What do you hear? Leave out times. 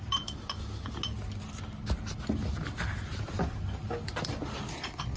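Scattered light metallic clinks and knocks of tools and parts being handled, with a few short ringing tones, over a steady low hum.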